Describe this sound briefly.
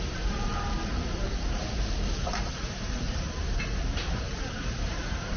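Pasta and meat sizzling in woks over high-flame gas wok burners, with the burners' steady low roar underneath.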